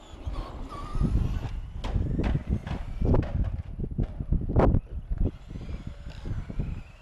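RC car running across asphalt: a motor whine that rises in pitch as it speeds up, over a rough rumble of tyres, with several sharp knocks, the loudest about four and a half seconds in.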